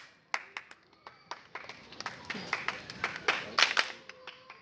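Hand claps from a group, uneven and without a steady beat, with a few louder sharp strikes, the loudest right at the start and a cluster near the end.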